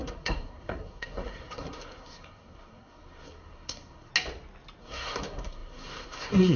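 Metal spoon clicking against a ceramic soup bowl as soup is scooped and sipped, with eating sounds at the mouth. Near the end comes a brief voiced hum, the loudest moment.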